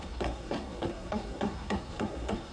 Soundscapes > Nature
Roof drip morning ambience synchronized 07/04/2022
Roof drip morning ambience synchronized
field-recordings, water-drops, Sounds-drip